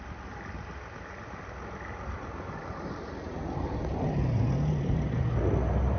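4x4 Mercedes Sprinter van's diesel engine running as the van drives slowly through deep snow. It grows louder from about three and a half seconds in as the van passes close by.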